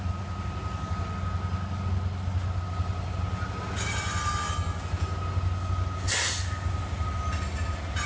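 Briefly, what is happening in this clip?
Union Pacific freight train rolling past at close range.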